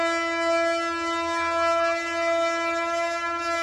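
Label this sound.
train horn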